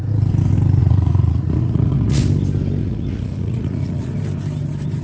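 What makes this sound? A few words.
motor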